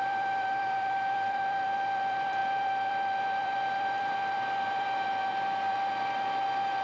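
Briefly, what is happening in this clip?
Helicopter cabin noise in flight: a loud, constant rush of engine and rotor with a steady high whine made of several tones, heard from inside the cabin.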